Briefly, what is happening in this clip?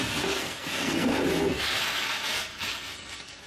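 Thin plastic shopping bag rustling and crinkling as items are taken out of it and the bag is lifted and shaken.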